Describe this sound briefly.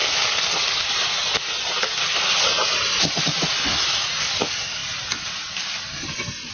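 Raw meat sizzling in hot oil in a metal karahi as it is tipped in and stirred, a loud steady hiss with the scrape of a ladle against the pan.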